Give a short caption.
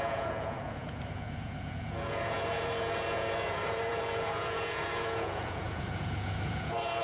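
A CSX freight locomotive's horn sounds a series of blasts as the train closes on a grade crossing, the later blasts long and nearly run together, over a diesel rumble that grows louder.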